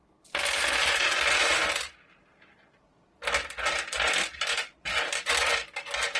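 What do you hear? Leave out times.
Metal parts of a bottle corker being worked during assembly.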